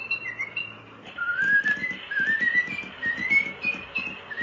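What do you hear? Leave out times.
Little Live Pets toy bird tweeting: short high chirps.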